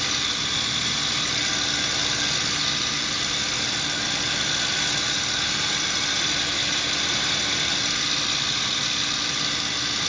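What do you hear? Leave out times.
P-51 Mustang's V-12 piston engine and propeller running steadily in cruise flight, heard from inside the cockpit with the rush of air over the canopy. The drone stays even throughout.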